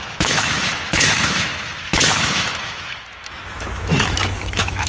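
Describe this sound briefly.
Shots from an AR-15-style pistol.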